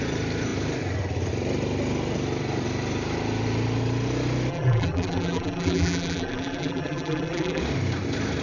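ATV (four-wheeler) engine running steadily while being ridden, heard from on board. Its note drops briefly three times as the throttle eases.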